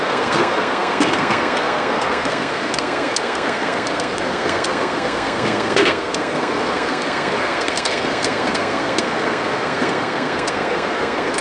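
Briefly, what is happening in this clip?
Steady rush of flowing river water, with a wood fire crackling and popping in a small stove.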